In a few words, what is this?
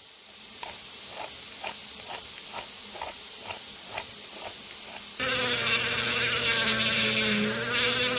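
file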